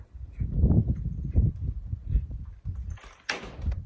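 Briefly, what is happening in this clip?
Harnessed Belgian mules shifting and stamping their hooves on a dirt barn floor: a run of irregular dull thumps. Occasional short clinks come from the harness and trace chains.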